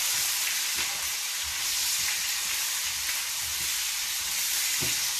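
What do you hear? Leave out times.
Lamb ribs with onions and bell peppers sizzling as they fry in a pan, stirred and turned with tongs that click against the pan now and then.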